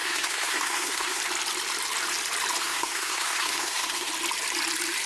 Blatno, Czechia - Bílina
Walking towards the source of the Bilina river. Binaural recording, soundman, zoom H2n
4 August, ~12:00